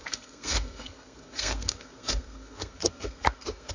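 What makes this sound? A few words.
slime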